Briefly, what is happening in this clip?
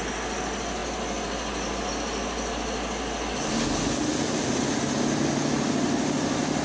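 Detroit Diesel DD15 inline-six truck diesel running steadily at idle.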